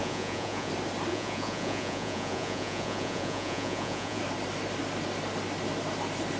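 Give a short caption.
Steady hum of an aquarium air pump, with an even hiss of air bubbling through an air-driven moving bed filter in the tank.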